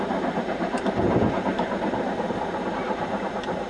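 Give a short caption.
Steam locomotive working a goods train, a loud, dense hiss of steam and exhaust.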